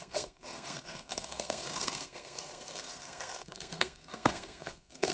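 Packing tape on a cardboard parcel being slit with a knife blade: irregular scratchy tearing and crinkling of tape and cardboard, with many short sharp strokes and clicks.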